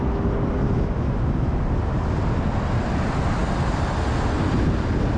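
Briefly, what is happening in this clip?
Car driving through city streets and a road tunnel: steady engine and tyre noise with surrounding traffic.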